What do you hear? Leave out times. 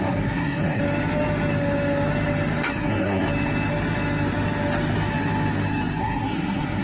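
JCB 3DX backhoe loader's diesel engine running under load with a wavering whine as it works its arm, and several sharp knocks as the bucket digs and drops soil into a steel dump truck body.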